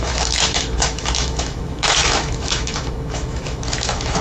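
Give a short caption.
Foil wrapper of a trading-card pack crinkling and tearing as it is opened by hand.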